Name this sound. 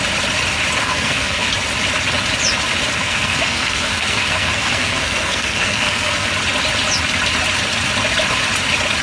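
flowing water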